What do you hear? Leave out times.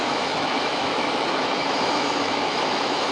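Electric train running along the station tracks below, a steady wash of noise with faint high wheel squeals coming and going.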